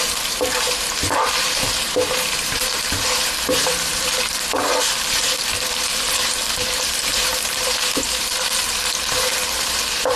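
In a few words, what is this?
frying food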